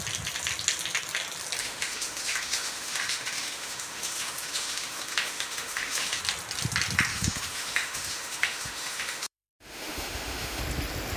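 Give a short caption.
Heavy rain falling, with many close drop hits.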